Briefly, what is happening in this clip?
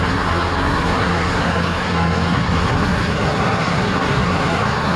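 John Deere 8440 4WD tractor's 7.6-litre six-cylinder turbo diesel running as the tractor drives.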